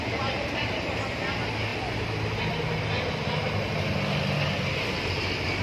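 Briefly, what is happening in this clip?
Steady road-traffic and street noise, with no single distinct event.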